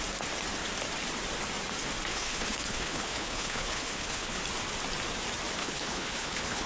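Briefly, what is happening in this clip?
Steady rain falling: an even hiss with scattered drops tapping.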